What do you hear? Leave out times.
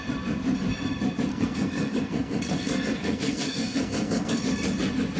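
Strasburg Rail Road #90, a Baldwin 2-10-0 steam locomotive, working up close with its exhaust and running gear growing louder as it approaches.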